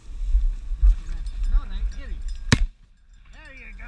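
A single shot from a black powder shotgun, sharp and loud, about two and a half seconds in. Wind rumbles on the microphone before it.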